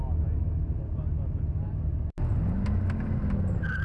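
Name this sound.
race car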